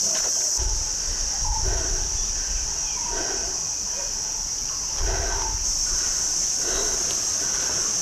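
Steady high-pitched drone of insects chirring in dry forest, with faint footsteps on a dirt and stone path at walking pace.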